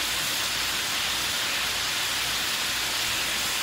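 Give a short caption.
Food sizzling on a hot stove: a steady, even sizzle with no breaks.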